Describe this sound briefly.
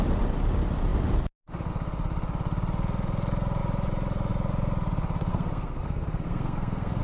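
Motorcycle running steadily while being ridden on a road, a dense low rumble of engine and road noise.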